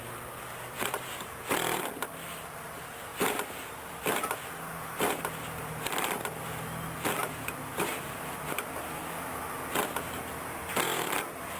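PAW 2.49 cc model diesel engine being hand-flicked by its propeller to start, firing in short pops about once a second without settling into a steady run.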